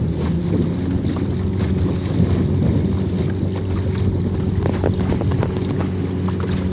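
Outboard motor of a wooden riverboat running steadily under way, a constant hum over water and wind noise on the microphone.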